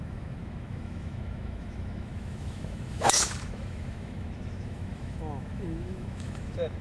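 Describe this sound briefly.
Two golf tee shots, each a single sharp crack of clubhead on ball.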